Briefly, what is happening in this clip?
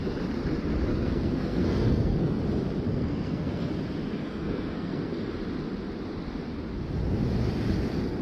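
Sea surf breaking and washing over breakwater rocks, with wind rumbling on the microphone.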